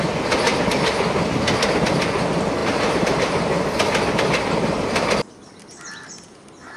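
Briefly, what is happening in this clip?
A run of cut-together outdoor sounds: a long stretch of loud, even rushing noise.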